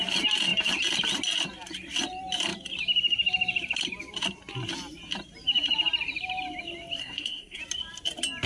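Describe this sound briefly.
Hero Splendor Plus piston being worked into its cylinder block: scattered light metal clicks and scraping.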